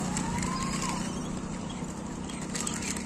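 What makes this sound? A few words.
vehicle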